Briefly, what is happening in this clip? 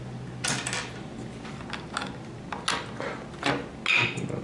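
Plastic Lego bricks and plates clicking and clattering as they are handled and pressed onto a model car build: a series of sharp clicks at irregular intervals.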